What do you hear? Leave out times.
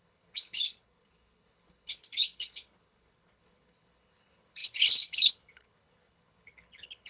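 A pair of lutino Fischer's lovebirds chirping.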